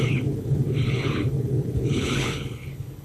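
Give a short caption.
Heavy breathing close to the microphone.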